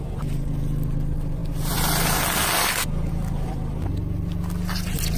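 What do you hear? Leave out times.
A car tyre rolling slowly over small objects on asphalt, crushing drink cartons and other soft and crunchy items with crackling, scraping and popping, over the steady low hum of the car's engine.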